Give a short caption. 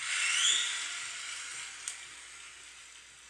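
Vinyl record playing on a Gradiente System One hi-fi through Concert One speakers.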